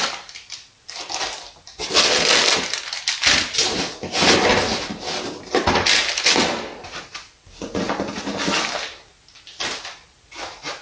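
Plastic packaging crinkling and rustling in bursts as bagged parts are handled and lifted out of the foam inserts, with a sharp knock just past halfway.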